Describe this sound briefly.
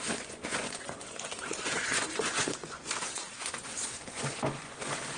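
Plastic wrapping being torn and crinkled off a boxed model locomotive: steady crackling with sharp snaps now and then.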